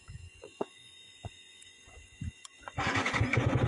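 A few faint clicks in near silence, then about three seconds in a Yamaha MT-15 single-cylinder motorcycle engine comes in and runs with an even, rapid beat, growing louder.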